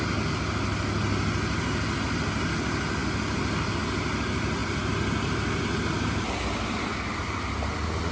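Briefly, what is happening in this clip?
Emergency vehicles' engines running at low speed on a street, with steady traffic noise.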